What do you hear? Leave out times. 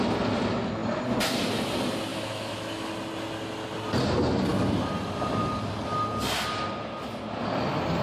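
Mack front-loading garbage truck at work: metal bangs and clanks as the dumpster is shaken out over the hopper.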